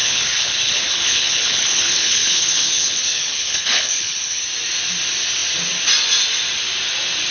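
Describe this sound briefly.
A steady hiss.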